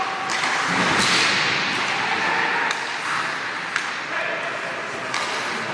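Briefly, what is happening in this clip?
Ice hockey play in an indoor rink: sharp clacks of sticks on the puck and the puck knocking against the boards, over the scrape of skates on ice, echoing in the arena.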